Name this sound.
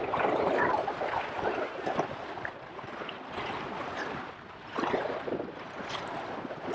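river water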